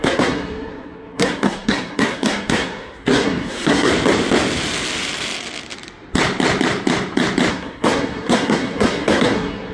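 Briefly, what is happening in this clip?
A consumer firework cake firing shot after shot.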